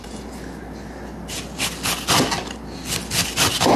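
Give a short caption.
Kitchen knife slicing through a head of cabbage on a wooden cutting board.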